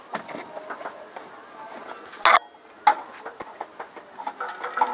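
Clicks, rustling and knocks from hands handling things in a car's boot, with one sharp loud knock about two and a half seconds in and a smaller one half a second later. A steady, faint, high insect trill runs underneath.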